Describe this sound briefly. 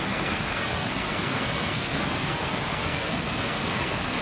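Water rushing along an open flume waterslide as a rider slides down it: a steady hiss of running water.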